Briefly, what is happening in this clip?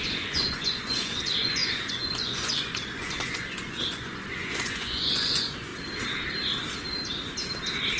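Birds calling in runs of short, high chirps, with a few warbled phrases, over a faint steady outdoor background hiss.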